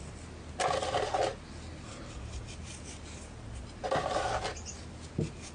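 Fingers scraping pinches of seasoning out of a plastic tub and sprinkling it over raw dove breasts on a plate: two short, faint scratchy rustles, then a light click.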